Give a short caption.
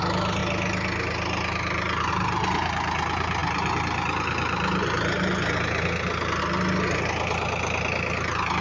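Sonalika DI 35 tractor's diesel engine running steadily as it pulls a trolley loaded with sacks of potatoes, with a higher wavering tone rising and falling over it.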